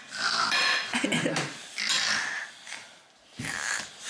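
A toddler imitating a sleeping person's snoring: a few short, rough, rasping breaths with a rattling buzz in some, spread out over a few seconds.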